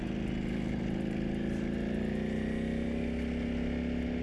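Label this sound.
motorcycle engine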